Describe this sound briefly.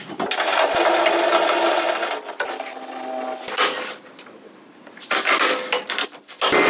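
Sharp wooden knocks and clacks of workpieces and bar clamps being handled and set down on a sliding table saw, in several quick clusters. Between them runs a steady machine hum, broken by short silent gaps.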